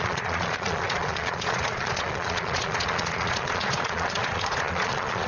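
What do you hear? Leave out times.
Crowd of spectators applauding steadily, many hands clapping at once, with a low rumble of small vehicle engines underneath.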